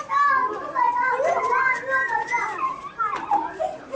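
Children's voices talking and calling out, high-pitched, running on through the whole stretch.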